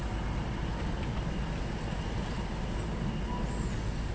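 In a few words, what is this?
train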